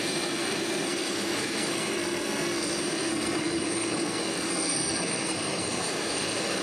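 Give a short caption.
Aircraft engine running steadily: a continuous roar with a steady low hum and a thin high whine.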